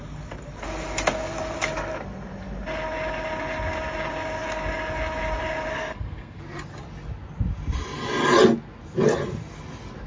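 Epson EcoTank inkjet printer running a print job, its mechanism whirring with a steady hum in two stretches, the second stopping abruptly about six seconds in. After that come a few swishing, rubbing sounds of paper being handled, the loudest a rising swish near the end.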